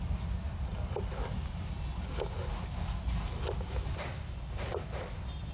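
Large kitchen knife chopping red bell pepper on a plastic cutting board: four slow, evenly spaced chops about a second and a quarter apart, the last the loudest, over a low steady background rumble.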